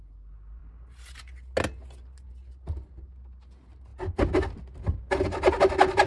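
Hacksaw cutting through a wooden broom-type handle clamped in a vise. A few scattered strokes come about halfway in, then fast, steady rasping strokes follow in the last two seconds, stopping shortly before the end.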